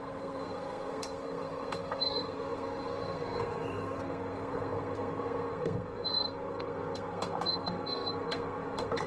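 Steady electric hum of a kitchen appliance, with a short high beep about two seconds in and a run of several more beeps in the second half, among scattered clicks and light knocks.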